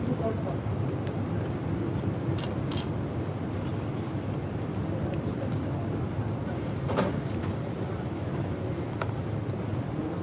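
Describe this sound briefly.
Restaurant background: a steady murmur with faint voices in the room, and a few short sharp clicks.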